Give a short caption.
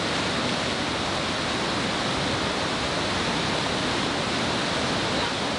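Fast-flowing river rushing steadily, a continuous wash of water noise.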